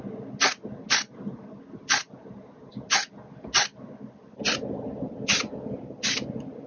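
Aerosol spray-paint can giving short bursts of spray, about ten quick hisses roughly a second apart, over a low steady background hum.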